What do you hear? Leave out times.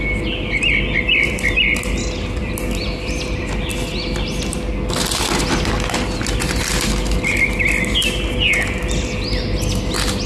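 Sandwich paper being folded and creased by hand, crinkling and crackling in short sharp rustles.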